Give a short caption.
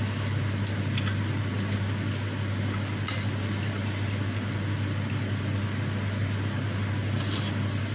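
Eating sounds: chewing and sipping spicy seblak soup with enoki mushrooms.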